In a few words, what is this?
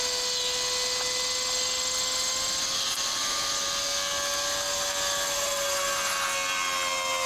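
RC airplane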